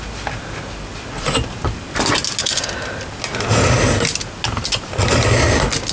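Craft knife cutting thin chipboard along a steel ruler: a few clicks and taps, then several scraping strokes through the board in the second half.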